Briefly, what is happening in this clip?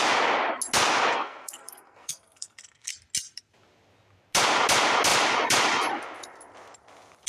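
A shot-timer beep.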